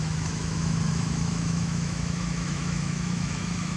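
A steady low engine hum, running at constant speed.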